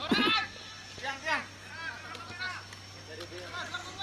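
People shouting calls across an open football field during play. The loudest is a long high call about a third of a second in, followed by several shorter calls.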